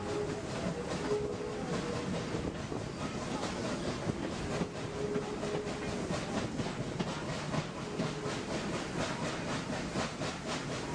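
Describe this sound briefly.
Pennsylvania Railroad 0-6-0 steam switcher 643 under way, its steam exhaust chuffing and its wheels clicking over rail joints.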